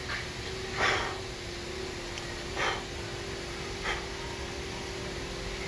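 Three short, breathy puffs, a person breathing close to the microphone, about one, three and four seconds in, over a steady low hum.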